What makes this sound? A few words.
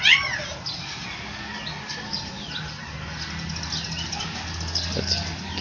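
puppy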